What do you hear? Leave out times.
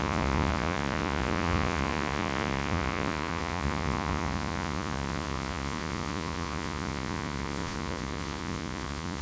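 Siemens Avanto tram-train rolling away along its track, its running noise slowly fading into the general hum of street traffic.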